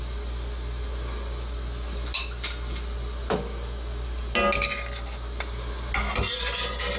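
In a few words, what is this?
ladle and pot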